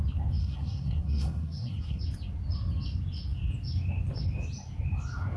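Small birds chirping: a rapid run of short, falling chirps, about four a second, that stops shortly before the end, over a steady low rumble.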